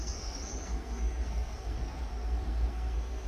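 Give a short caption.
Low, steady rumble of an approaching 2M62 diesel locomotive, its two-stroke V12 diesel engines running, slowly growing louder.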